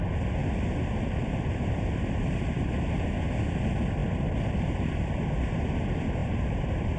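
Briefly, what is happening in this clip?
A car driving: a steady low rumble of road, engine and wind noise.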